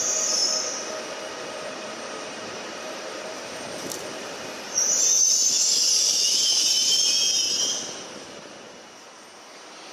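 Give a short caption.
Pesa Elf EN76 electric multiple unit pulling into a platform, its running noise building with a steady whine.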